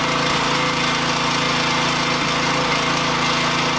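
Pressure washer running steadily, spraying water inside a plastic bucket.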